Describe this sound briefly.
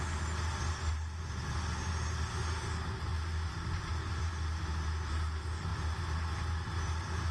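Car driving along a highway, heard from inside the cabin: a steady low engine drone under even tyre and road noise.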